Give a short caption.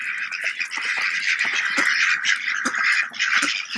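Domestic chickens clucking and squawking as a herding dog moves them around the pen, the calls coming in quick irregular runs throughout.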